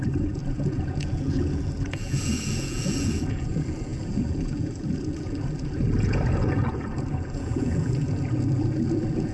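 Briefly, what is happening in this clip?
Scuba diver breathing through a regulator, heard underwater.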